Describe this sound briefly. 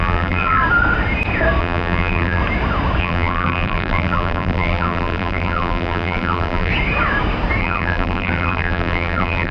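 Many birds chirping without pause, a dense run of short, quick calls that overlap one another, over a low steady rumble.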